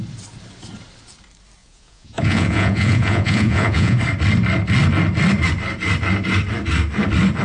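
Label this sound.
sandpaper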